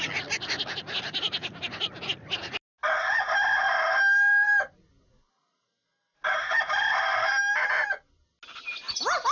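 A flock of domestic ducks quacking rapidly, then a rooster crowing twice, each crow held for about two seconds with a silent gap between. A few short, high rising-and-falling calls near the end.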